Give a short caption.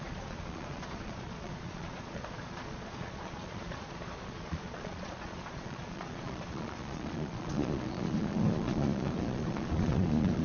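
Steady rain falling during a thunderstorm.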